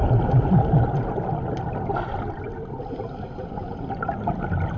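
Underwater bubbling from a scuba diver's regulator exhaust as the diver breathes out, a gurgling rush with surges about half a second in and again near the end.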